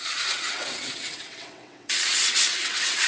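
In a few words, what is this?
paper towel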